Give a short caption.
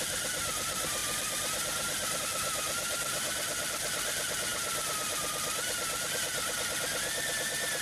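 Brass Hero's steam engine (aeolipile) spinning on steam jetting from its bent copper pipes: a steady hiss of escaping steam with a wavering high tone over it and a fast, even pulsing beneath.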